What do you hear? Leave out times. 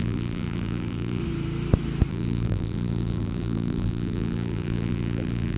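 A steady engine drone with an unchanging pitch.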